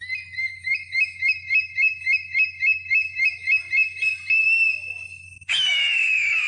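Bald eagle calling: a rapid series of high chirping notes, about four a second, ending in a short held note, then a louder, harsher screech that falls slightly in pitch near the end.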